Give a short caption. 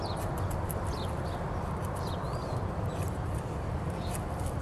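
A homemade Kephart-style bushcraft knife shaving curls off a split stick of wood in repeated downward strokes, carving feather-stick shavings, as scattered light clicks over a steady hiss.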